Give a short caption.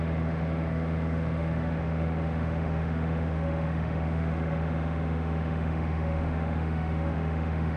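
Light touring aircraft's engine and propeller droning steadily, heard from inside the cabin.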